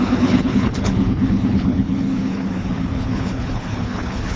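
Car engine and road noise heard from inside a moving car: a steady low hum, with a couple of faint clicks about a second in.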